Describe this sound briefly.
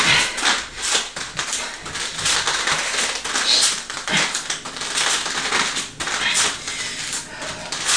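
A person exercising hard: irregular breaths mixed with short taps and scuffs of bare feet on foam floor mats, in a small room.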